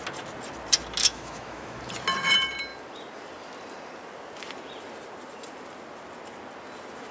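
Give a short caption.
Hand ratchet clicking and metal tools and brake parts clinking as the rear brake caliper bracket bolts are loosened and worked free.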